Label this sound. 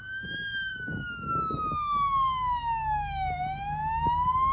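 siren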